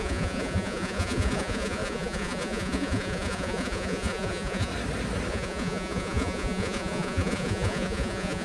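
A ferry's engines running with a steady, low, unbroken sound.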